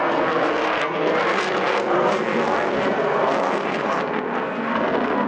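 Russian fighter jet's engines in a flying display: loud, steady jet noise that eases a little near the end.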